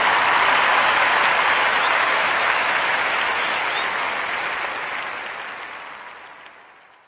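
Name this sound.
applause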